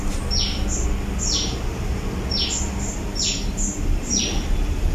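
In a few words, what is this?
bird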